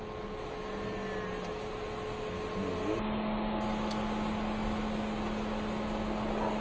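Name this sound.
engine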